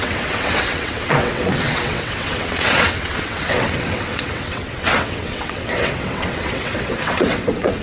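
Sheep pushing through tall oat stalks: a steady rustling with many small crackles and clicks as the stalks are trampled and brushed. It stops abruptly near the end.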